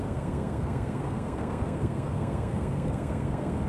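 Motorcycle riding at a steady speed: engine and road rumble mixed with wind on the microphone, steady throughout.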